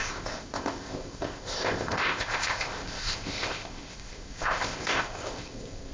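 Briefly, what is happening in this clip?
Pages of a thin, old paper magazine being turned and handled: a series of short papery swishes and rustles.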